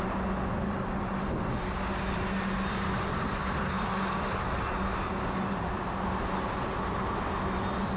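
Steady running noise of a moving road vehicle: a constant low hum over road noise.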